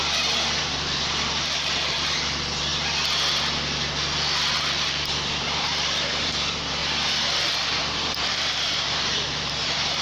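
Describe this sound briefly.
Soybean extruder running.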